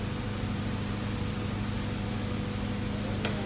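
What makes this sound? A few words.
machinery hum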